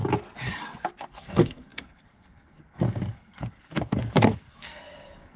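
Irregular knocks and clunks of metal parts as a car engine's intake manifold is worked loose and lifted out of the engine bay, with a busier run of knocks a little past halfway.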